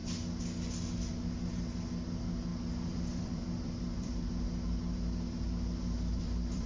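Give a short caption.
Steady mechanical hum of workshop background noise, with several low steady tones and a few faint light ticks.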